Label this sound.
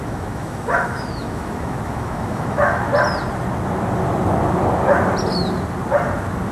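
black phoebe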